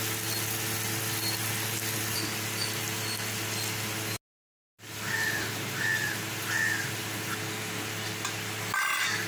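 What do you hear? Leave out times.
Chopped onions, and later tomatoes, sizzling in hot oil in an aluminium pressure cooker as they are stirred. The sizzle is heard in several short stretches broken by brief silences.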